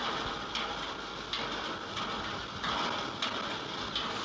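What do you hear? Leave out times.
Railway train noise: a steady, dense rumbling and clattering din.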